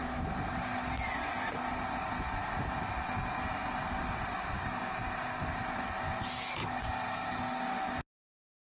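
Steady mechanical hum, with a sharp click about two seconds in and a brief burst of hiss near seven seconds; the sound cuts off abruptly just after eight seconds.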